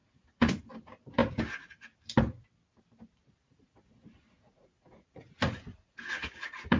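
A few sharp knocks and taps with two short rustling stretches as a felt pen and a one-penny coin are handled on a paper journal page on a table.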